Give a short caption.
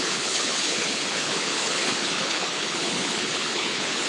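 Automatic wire mesh panel welding machine running: a steady, loud mechanical noise with many faint rapid ticks, as line wires are drawn off coils and welded into mesh.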